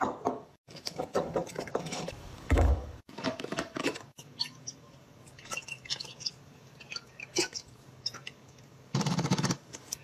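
Glass clinks and taps as a glass jug is handled and filled with fabric softener poured from a bottle: scattered sharp clicks, a heavier knock about two and a half seconds in, and a short denser rush of noise near the end.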